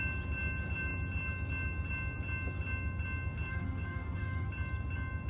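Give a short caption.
Railroad grade-crossing warning bell ringing in a fast, steady pulse while the gates are down. Under it, the rumble of a passing Amtrak Downeaster train.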